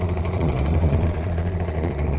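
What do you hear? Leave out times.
Small outboard motor on an inflatable dinghy running steadily under way.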